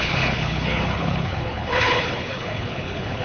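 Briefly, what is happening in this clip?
Roadside traffic with a steady low rumble and the indistinct chatter of a crowd.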